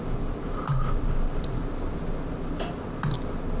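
A few faint computer mouse button clicks against near-silent room tone.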